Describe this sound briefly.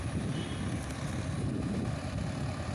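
Mahindra Yuvo 575 DI tractor's 45 hp four-cylinder diesel engine running, driving a rotavator to puddle a flooded paddy field.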